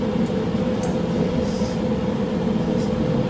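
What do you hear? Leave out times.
Seasoning being shaken from a spice shaker over chicken in a glass baking dish.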